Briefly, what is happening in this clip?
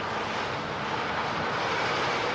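Heavy diesel trucks rolling past one after another, engines running with tyre and road noise.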